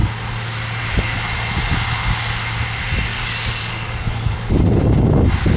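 Artec F40 self-propelled sprayer's engine running steadily as the machine drives across the field, with a burst of wind noise on the microphone about four and a half seconds in.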